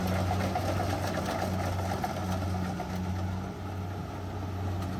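Rice combine harvester running as it cuts and threshes rice: a steady, loud, low engine hum with machinery noise on top.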